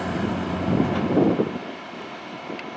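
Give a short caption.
Virginia Railway Express commuter train pulling out. A steady low hum runs under the first part.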